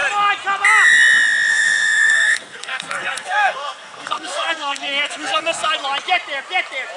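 Referee's whistle blown once in a single long blast lasting nearly two seconds, starting about half a second in and stopping play at a ruck. Players' shouting goes on around it.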